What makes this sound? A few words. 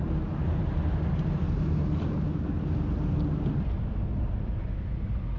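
outboard motor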